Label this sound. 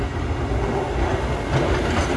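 snow plow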